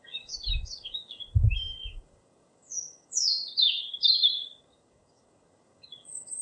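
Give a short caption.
Miniature model hand pump worked by hand.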